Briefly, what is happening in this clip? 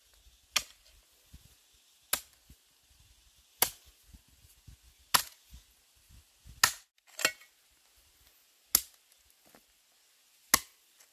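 A hand tool chopping in a slow, steady rhythm.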